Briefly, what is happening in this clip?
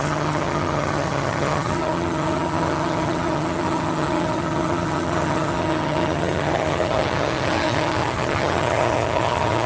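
Diesel engine of a truck-mounted sealcoat spray unit idling.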